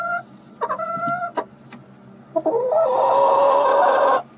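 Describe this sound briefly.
Domestic hens clucking and calling.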